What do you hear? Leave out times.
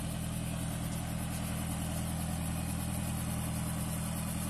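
Robinson R22 helicopter running on the ground after startup: its four-cylinder Lycoming piston engine and turning rotor make a steady, even engine note.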